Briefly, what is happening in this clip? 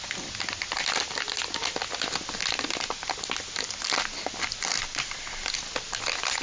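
Metallized anti-static bag around a hard drive crinkling as hands pull and tear it open, in irregular sharp crinkles.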